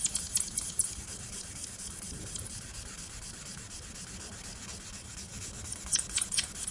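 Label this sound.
pad rubbing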